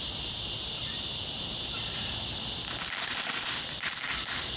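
Consumer firework fountain burning, breaking into loud crackling about three seconds in, in two spells of under a second each, over a steady high hiss.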